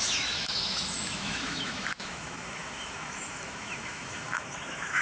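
Outdoor ambience with birds chirping, clearest in the first two seconds, over a steady hiss. A few sharp clicks or knocks come near the end.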